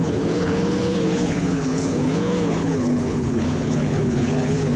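A pack of LS1 V8 sprint cars racing past at close range, several engines rising and falling in pitch together as the drivers lift and get back on the throttle.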